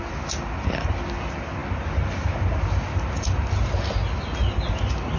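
Small knife blade scraping and clicking against a plastic motorcycle switch housing as it is trimmed, with a sharp click just under half a second in, over a low steady background rumble.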